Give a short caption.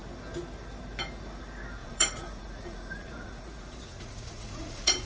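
A fork clinking against a glass bowl while bread slices are dipped and turned in egg mixture for French toast: a few sharp, separate clinks, two of them louder.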